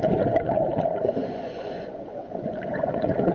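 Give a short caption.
Scuba diver breathing through a regulator underwater.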